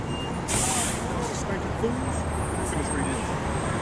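City bus air brakes letting out a sharp hiss for about a second, starting a little under a second in, over steady traffic noise.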